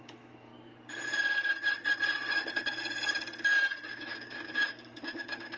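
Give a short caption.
Borkey key duplicating machine switched on with a click, its motor humming.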